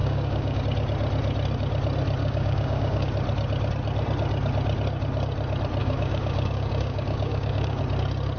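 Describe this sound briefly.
Farmall 450 tractor engine started on the dash starter button: a brief crank.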